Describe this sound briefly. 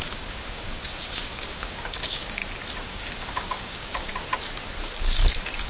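Small birds at a feeder: rapid, scattered tapping and clicking of beaks and feet on the feeder and seed, with a few faint high chirps.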